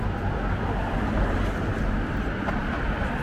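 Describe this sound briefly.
Busy city street: road traffic running.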